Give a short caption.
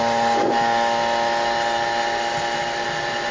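HVAC vacuum pump running steadily, evacuating the ice machine's refrigeration system: a steady pitched motor hum that grows gradually quieter.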